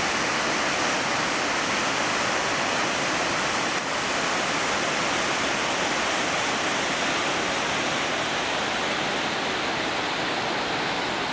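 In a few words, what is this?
waterfall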